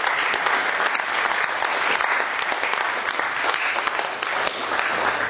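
Audience applauding, a dense patter of many hands clapping that dies down just at the end.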